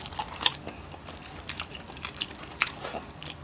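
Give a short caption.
Close-up chewing and biting of crispy fried food, fried tilapia and crispy sisig, eaten by hand, with frequent sharp, irregular crunches.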